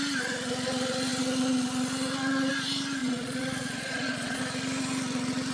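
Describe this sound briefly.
Concrete needle vibrator running steadily with its poker plunged into wet concrete to compact it, a loud steady hum that drops slightly in pitch a few times.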